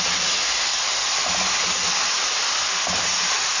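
Hot sugar syrup hitting a pan of semolina toasted golden in butter, hissing steadily as the water flashes into steam against the hot pan.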